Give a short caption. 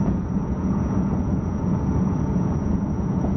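Metre-gauge Matterhorn Gotthard Bahn passenger train running, heard from inside the carriage: a steady rumble of wheels on track.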